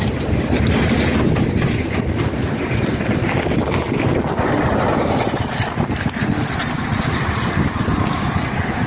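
Steady engine and road noise from a moving vehicle, with wind on the microphone.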